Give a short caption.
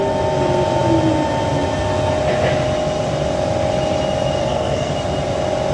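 Inside an SMRT C151 metro car: a steady electrical hum with a falling whine as the train slows to a stop.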